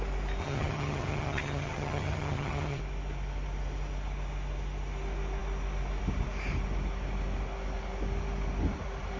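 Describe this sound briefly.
Diesel engine of a truck-mounted hydraulic crane running steadily, with humming tones from the hydraulics that shift pitch a few times as the crane is worked.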